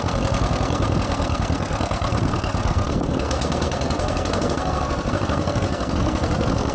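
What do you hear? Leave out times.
1949 John Deere Model M tractor's vertical two-cylinder gasoline engine running steadily while the tractor is driven slowly over gravel, with a rapid, even beat of exhaust pulses.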